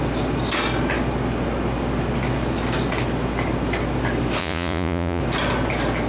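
Tibetan Terrier puppy moving about in a wire pen: scattered light clicks, rattles and rustles, the clearest about half a second in and again near the end, over a steady low hum.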